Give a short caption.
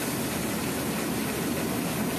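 Tractor-driven threshing machine running steadily under load, its drum beating straw fed in by hand, powered by a Sonalika DI 745 tractor's diesel engine. A loud, even drone with no change.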